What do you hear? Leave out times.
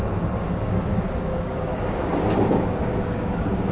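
JR West 221 series electric train running at speed, heard from inside a motor car. The whine of its MT64 traction motors and gears slowly falls in pitch as the train slows, over a steady low rumble, air-conditioning noise and a few scattered knocks and rattles.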